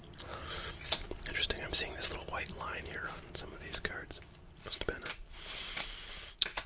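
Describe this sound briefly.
A man whispering, with the light scrape and tap of cardboard trading cards being slid off a stack in his hands.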